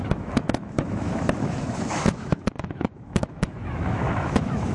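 Aerial fireworks shells bursting: an irregular string of sharp bangs over a continuous low rumble, thinning out near the end.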